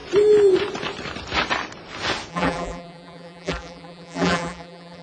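An owl hooting once, a short hoot about half a second in, followed by several faint, short noises spaced out through the rest.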